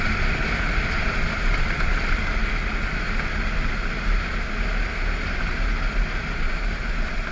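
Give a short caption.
BMW F650GS motorcycle running steadily under way on a gravel road, with wind rumbling on the microphone.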